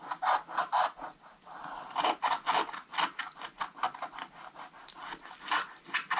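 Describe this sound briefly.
Wooden stylus scratching the black coating off a scratch-art page in short, rapid strokes.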